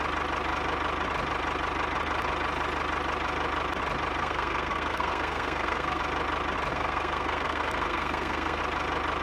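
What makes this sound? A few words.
toy tractor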